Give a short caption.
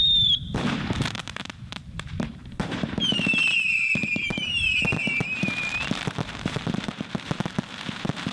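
Fireworks display: a rapid, dense run of launch thumps and bursting bangs from multi-shot barrages.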